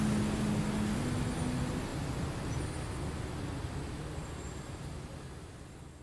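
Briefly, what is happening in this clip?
D19E diesel-electric locomotive's engine running with a steady low rumble.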